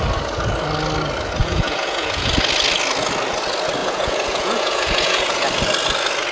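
Class 33 diesel locomotive's Sulzer eight-cylinder engine working under power as it pulls a train away, loudest about two and a half seconds in.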